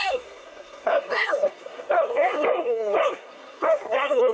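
Dogs barking at a snake: short high barks near the start and again about a second in, then a longer run of wavering, whining barks.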